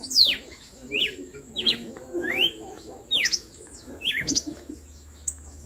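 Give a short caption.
Wild caatinga birds calling.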